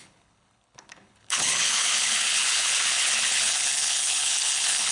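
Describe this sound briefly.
Small cordless electric screwdriver backing out circuit-board screws in a laser printer.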